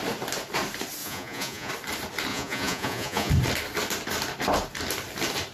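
Wet particle carp bait being stirred with a spoon inside a plastic bag: steady crinkling of the bag and scraping of the seeds and pellets, with two heavier thumps about three and a half and four and a half seconds in.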